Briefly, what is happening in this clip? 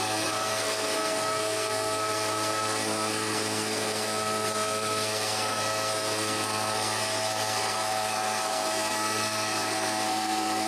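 Oleo-Mac backpack power mist blower with a Cifarelli two-stroke engine running steadily at high throttle, its fan blowing a constant rush of air as it sprays a fine mist.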